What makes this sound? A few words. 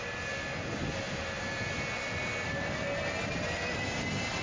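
jet engine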